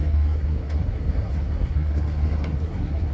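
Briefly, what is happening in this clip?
Steady low outdoor rumble with faint voices in the background.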